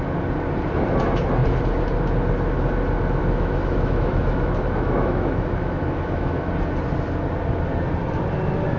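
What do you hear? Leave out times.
Scania Citywide LF articulated city bus driving.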